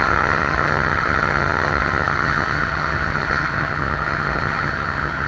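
Steady rush of river rapids around an inflatable raft drifting with paddles up, easing a little toward the end as the water calms.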